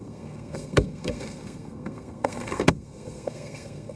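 A plastic folding fish measuring board being grabbed and unfolded, knocking against the kayak. There are a handful of irregular sharp knocks and thumps; the loudest comes about a second in, and another just before three seconds.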